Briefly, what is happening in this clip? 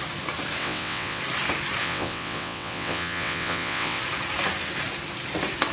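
Chicken pieces sizzling in oyster sauce in a frying pan as they are sautéed, with a wooden spatula stirring and scraping them in small clicks.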